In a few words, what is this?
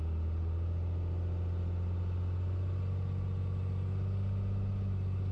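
diesel truck engine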